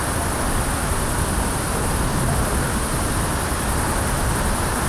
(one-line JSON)
{"title": "path of seasons, august forest, piramida - wind rattle, crickets", "date": "2014-08-11 21:15:00", "description": "evening forest ambience", "latitude": "46.58", "longitude": "15.65", "altitude": "376", "timezone": "Europe/Ljubljana"}